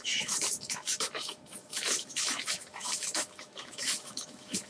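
Quick, irregular light clicks and taps, several a second, close to the microphone.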